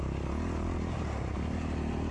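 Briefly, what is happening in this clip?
Yamaha YFZ450R quad's single-cylinder four-stroke engine running hard in race riding, revving up and dropping back again and again as the throttle is worked.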